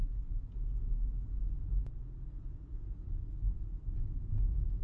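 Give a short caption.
A car driving along a city street, heard from inside the cabin: a steady low rumble of engine and tyres that swells and eases a little.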